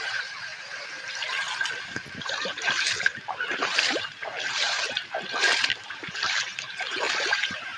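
High-tide water lapping and splashing around flooded mangrove trunks, in a string of washes about a second apart.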